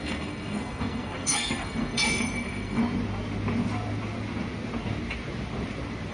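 Suburban local train running, heard from on board: a steady rumble of wheels on rail with a few sharp clicks. Two short hissing bursts come about one and two seconds in.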